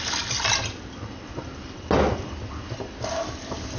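White wine being poured into a pan of rice for risotto. There is a single sharp knock about two seconds in.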